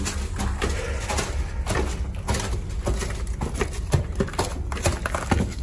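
Footsteps crunching over loose ground, a rough run of irregular steps, with a low rumble underneath.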